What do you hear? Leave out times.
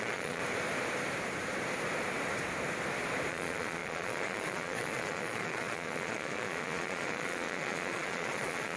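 Heavy rain pouring down onto a wet road and grass, a loud, even hiss that holds steady throughout.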